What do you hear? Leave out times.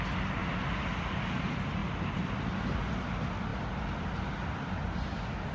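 Diesel switch engine running steadily, a continuous low rumble with no distinct knocks or horn.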